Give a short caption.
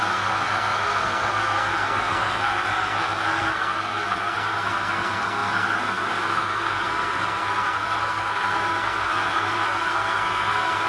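Metal lathe running at a steady speed with its chuck spinning.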